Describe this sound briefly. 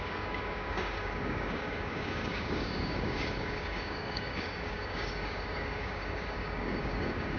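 Train wheels rolling slowly over station tracks, with clacks over rail joints and points and a faint, steady, high wheel squeal.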